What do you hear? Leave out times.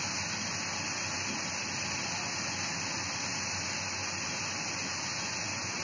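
Steady running noise of a moving train, heard from inside the carriage by the window: an even, continuous rumble and rush with no breaks.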